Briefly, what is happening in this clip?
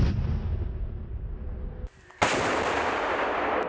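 2S4 Tyulpan 240 mm self-propelled mortars firing: a series of heavy blasts, each trailing off into long rumbling, broken off abruptly between shots.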